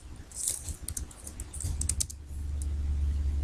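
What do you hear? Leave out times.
Typing on a computer keyboard in quick, irregular runs of keystrokes with short pauses between words.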